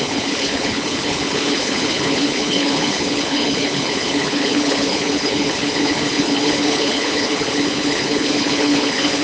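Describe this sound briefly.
Jet engines running on an aircraft carrier's flight deck.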